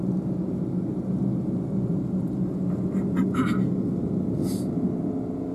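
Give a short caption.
Car driving, heard inside the cabin: a steady low drone of engine and road noise.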